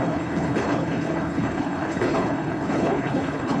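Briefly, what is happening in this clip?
KiHa 110 diesel railcar running along the track, with engine and wheel-on-rail noise heard from inside the cab.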